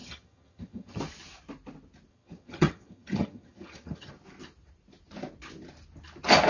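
Medicine bottles and pill packaging being handled: scattered small clicks and rustles, a short papery hiss about a second in, and a louder burst of clattering clicks near the end.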